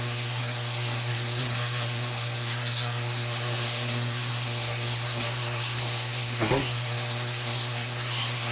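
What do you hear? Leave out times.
Steady low machine hum with faint background noise, broken by a couple of soft knocks from fish pieces being handled on a cutting board.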